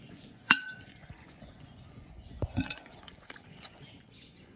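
Metal cooking pot holding raw beef pieces: one sharp metallic clink with a brief ring about a second in, then a low knock and a few small clicks near the middle.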